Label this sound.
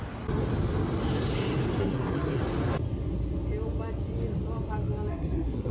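metro train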